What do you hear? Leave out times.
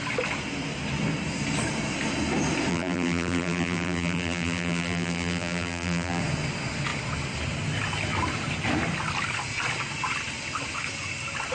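Water splashing and dripping in a tub as a wet Pomeranian is bathed and lifted, with a few small knocks and a steady low hum underneath.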